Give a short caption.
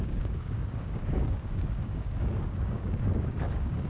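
Steady wind buffeting the microphone on an open fishing boat at sea, a constant low rumble.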